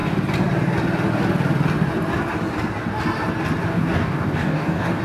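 Motor vehicle engines running on a street: a steady low drone with a clattering edge.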